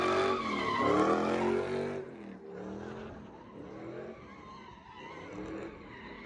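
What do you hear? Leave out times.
Car engine revving hard over and over, its pitch climbing and dropping in repeated swells, with tires squealing.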